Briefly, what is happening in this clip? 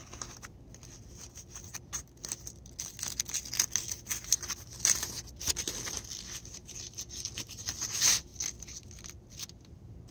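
Aluminium foil crinkling and rustling in irregular bursts as it is unfolded and pulled open by hand.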